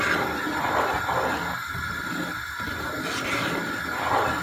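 Wooden spoon stirring semolina halva cooking in milk in a pot: repeated swishing and scraping strokes, about one a second, as the mixture begins to thicken.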